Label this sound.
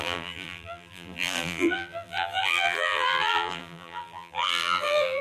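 laughter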